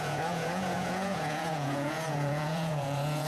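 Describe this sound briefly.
Rally car engines revving hard and accelerating, pitch rising and falling through the gears.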